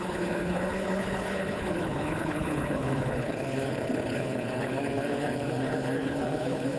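Formula Rotax Max 125cc single-cylinder two-stroke kart engine running at race pace, heard onboard. Its pitch drops about two seconds in, then climbs slowly again as it pulls back up.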